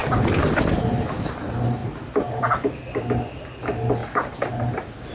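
Birds at a fruit feeder on a corrugated fibre-cement roof: scattered taps and knocks as they land, hop and peck on the roof sheets, with a short rustle near the start and a few faint high chirps.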